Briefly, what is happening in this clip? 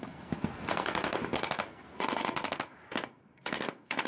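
Machine guns firing on automatic in bursts of rapid, evenly spaced shots: several short bursts.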